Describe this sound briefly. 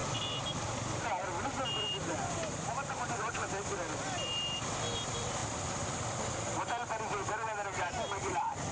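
A pack of motorcycle engines running steadily close behind racing bullock carts, with people's voices heard over them throughout.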